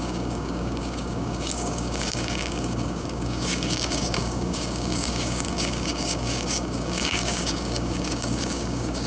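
Nitrile gloves rustling and crinkling as small ratchet parts are handled, with a few light clicks, the sharpest about six and a half seconds in, over a faint steady hum.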